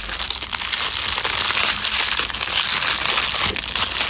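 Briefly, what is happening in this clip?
Crinkly packaging rustling as a set of decorative craft paper is unwrapped and handled.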